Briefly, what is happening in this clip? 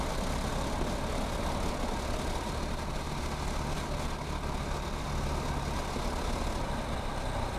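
A 9 hp kart engine running steadily under load, its note rising and falling as the kart speeds up and slows through the corners.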